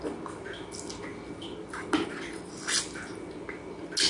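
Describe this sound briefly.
Close-up mouth sounds of a person eating by hand: chewing rice and dried salted fish.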